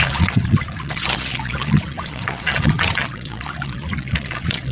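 Wet trammel net being hauled by hand over a boat's rail, water spattering and dripping off the mesh with crackly ticks, and uneven low thumps and splashes.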